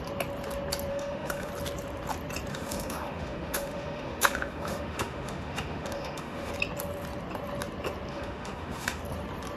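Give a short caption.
Close-miked biting and chewing of crispy deep-fried pork knuckle skin (crispy pata).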